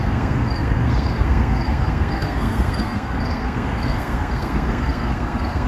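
An insect chirping evenly, about twice a second, over a low steady rumble.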